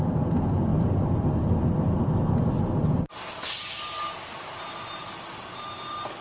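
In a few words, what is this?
reversing alarm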